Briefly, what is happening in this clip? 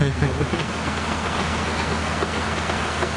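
Steady rush of water pouring through and over the upper lock gates into the lock chamber. Under it is the constant low hum of the narrowboat's BMC 1.5 diesel engine idling.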